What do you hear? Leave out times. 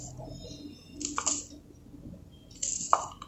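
Knife slicing through a peeled red onion held in the hand.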